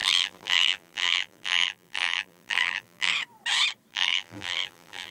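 Newly hatched cormorant chick calling over and over, short rasping calls about two a second, growing weaker near the end.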